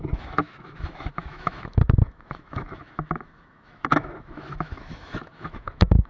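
Handling noise right on the camera: a run of knocks, rubs and scrapes on its housing, with two heavy thuds, about two seconds in and again about six seconds in, as it is moved about and set against the rocks. It cuts off suddenly at the end.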